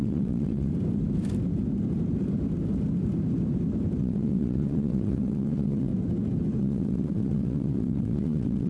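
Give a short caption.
Boeing 737-800's CFM56-7B turbofan engines at takeoff thrust, heard inside the cabin: a loud, steady low rumble through the takeoff roll as the airliner accelerates down the runway and lifts off.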